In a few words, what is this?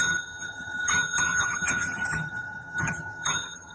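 call bell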